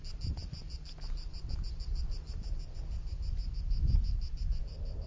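An insect chirping in a fast, even run of short high pulses, about six or seven a second, that stops shortly before the end, over a low rumble.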